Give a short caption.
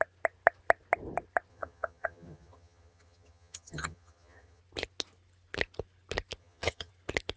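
Rapid 'tuc tuc' ASMR mouth sounds.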